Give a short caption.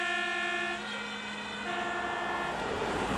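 Fire engine's two-tone siren alternating high and low, growing louder as the truck approaches.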